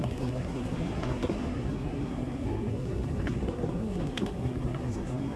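Wind buffeting the microphone in a steady low rumble, with small splashes and drips of sea water as hands work in the shallows.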